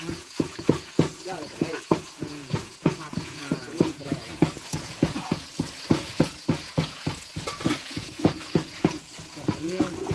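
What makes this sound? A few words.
food mixing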